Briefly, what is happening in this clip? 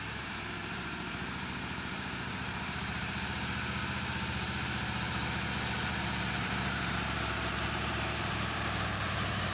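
Diesel engine of a Magirus-Deutz six-wheel tipper truck driving on a dirt track.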